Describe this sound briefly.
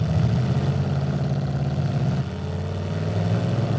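Engines of demolition derby pickup trucks revving hard again and again, several at once, the pitch climbing and falling with each push.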